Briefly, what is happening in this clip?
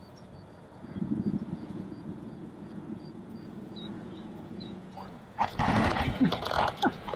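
A faint low hum.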